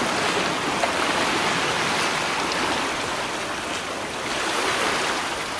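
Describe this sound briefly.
Sea water washing and lapping, a steady noise that swells and ebbs.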